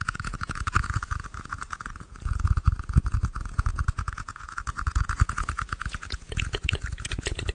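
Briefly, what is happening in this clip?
Close-miked fingertip scratching and tapping on a microphone's metal grille and on a plastic cap fitted over it: a dense, fast run of small scratches and taps.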